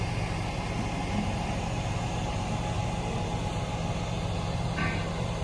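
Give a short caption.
Mobile crane's diesel engine running steadily during a lift.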